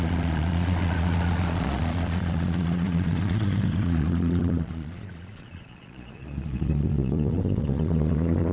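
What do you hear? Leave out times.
Heavy diesel trucks, decorated Hino and Mitsubishi Fuso rigs, drive slowly past one after another, engines running with rises and dips as each one passes.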